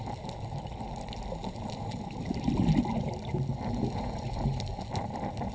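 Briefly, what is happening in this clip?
Muffled underwater sound as picked up through a camera housing over a coral reef.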